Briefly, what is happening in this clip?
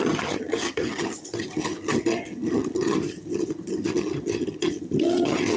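Hands handling a hollow plastic pumpkin and pushing thin ribbon through small holes in it: scattered light rustles, scrapes and clicks.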